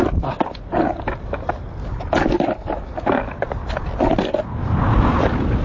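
Skateboard clacking and slapping on a gritty tarmac path during trick attempts: several sharp knocks of the deck and feet landing on it, with a steadier rumbling noise from about five seconds in.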